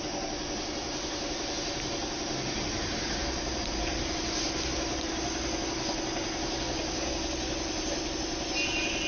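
Steady machine drone, a motor running without a break, with a few faint clicks in the middle.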